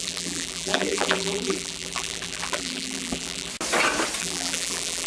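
Crab meat frying in skillets, a steady sizzle.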